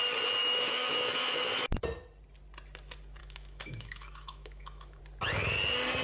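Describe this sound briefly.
Electric mixer beating softened butter, sugar and an egg, running at a steady high whine.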